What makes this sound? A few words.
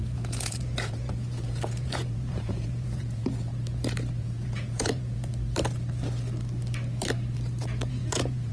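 slime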